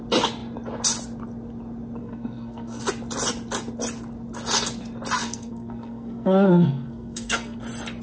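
Close-up eating sounds: wet lip-smacking and chewing clicks as stewed turkey neck meat is eaten off the bone with the fingers. About six seconds in comes a short hummed 'mmm' that falls in pitch.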